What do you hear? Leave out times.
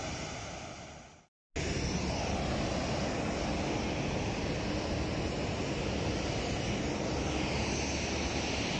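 Jet airliner engines running, a steady rush with a low hum.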